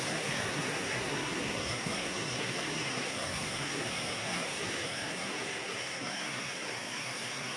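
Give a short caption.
Ocean surf breaking on a rocky reef, its foam washing over the rocks in a steady rushing wash.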